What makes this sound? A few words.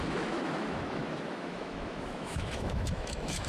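rapids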